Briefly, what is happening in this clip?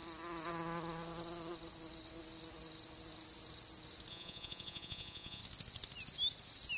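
Grass-meadow insect ambience: a steady high chirring of crickets.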